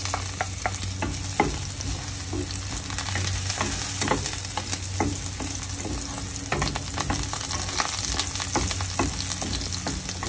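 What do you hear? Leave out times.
Chopped ginger sizzling in hot oil in a pot.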